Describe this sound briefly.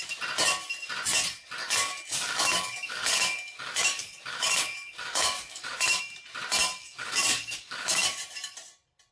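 6 mm airsoft BBs from a G&G MXC9 electric airsoft gun striking a paper target in a BB target trap.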